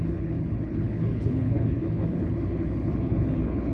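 Steady low rumble of a car's engine and tyre noise, heard from inside the cabin while driving along a paved road.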